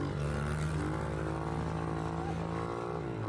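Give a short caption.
A small dirt bike's engine revving as it is ridden, its pitch climbing and dropping again and again with the throttle.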